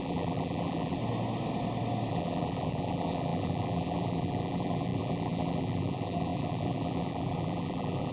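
Steady mechanical drone of a running engine or motor, with a constant low hum and no change in level.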